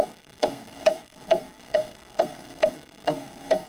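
A steady run of nine evenly spaced ticks, a little over two a second, each a short, sharp knock with a brief pitched ring.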